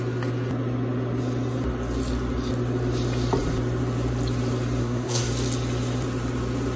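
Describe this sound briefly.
Batter-coated thin slices of Korean radish frying in oil in a pan: a steady sizzle with scattered small pops, over a steady low hum.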